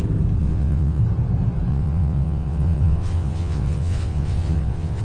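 Steady low rumble of road and wind noise inside a moving car, with a few faint clicks past the middle.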